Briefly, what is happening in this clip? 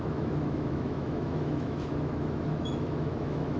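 Steady mechanical hum, a constant low drone that does not change, with a few faint clicks and knocks on top.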